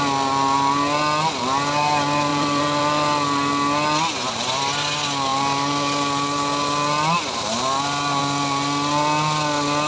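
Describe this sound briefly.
Homemade circular saw ripping a mahogany slab lengthwise, running with a steady hum. Its pitch sags and recovers again and again as the blade bites into the wood under load.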